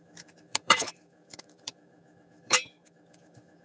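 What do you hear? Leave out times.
Kitchen knife chopping carrots on a cutting board: three quick, even runs of knife strokes with pauses between them.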